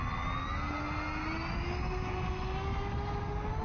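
The twin electric motors and propellers of a Hobby King DC-3 RC model plane throttling up on the takeoff roll: a whine of several tones that rises steadily in pitch.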